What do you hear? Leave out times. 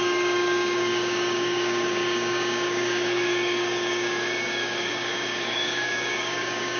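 Carpet-cleaning machine running steadily: a rotary extraction head working over carpet with a portable extractor's vacuum pulling through the hose. A steady hum with a higher whine that wavers slightly.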